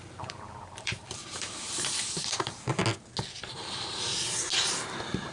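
A sheet of paper being folded in half and creased by hand: faint rustling and sliding of paper with a few sharp clicks, the loudest near the end.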